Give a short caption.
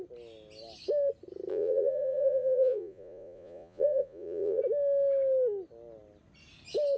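A three-month-old Barbary dove (puter) cooing over and over.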